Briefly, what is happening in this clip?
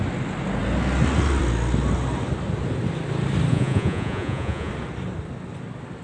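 Road traffic going by close at hand: the noise swells and ebbs as several vehicles pass.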